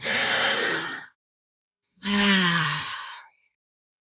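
A deep breath drawn in audibly, then, after about a second's pause, let out in a long sighing breath, taken on purpose as a calming exercise.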